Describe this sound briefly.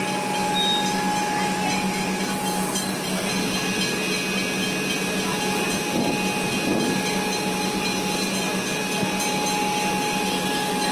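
Melbourne Comeng electric train standing at the platform, its onboard equipment giving a steady hum and hiss, with a few short knocks.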